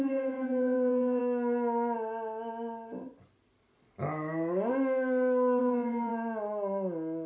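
Basset hound howling: two long howls with a short breath between. The first is held at a steady pitch for about three and a half seconds, and the second swoops up in pitch as it starts, then holds and sags slightly.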